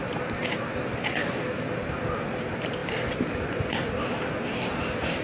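A mother dog and her puppy play-biting on a bed: soft rustling of the blankets, two sharp clicks about two and a half seconds apart, and a louder patch of rustling near the end, over a faint steady hum.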